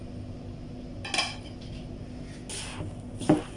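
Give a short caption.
Hand in a plastic glove kneading a raw ground-meat and chopped-vegetable mixture in a bowl.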